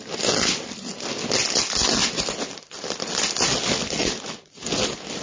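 Clear plastic packaging bag crinkling and tearing as it is pulled open by hand, in several loud bursts with brief pauses between.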